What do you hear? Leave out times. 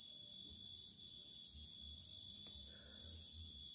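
Insects keep up a steady high-pitched drone in the outdoor setting.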